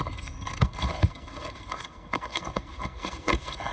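Irregular knocks and clunks as a new 12 V AGM car battery and its packaging are handled, the loudest a single sharp knock about a second in.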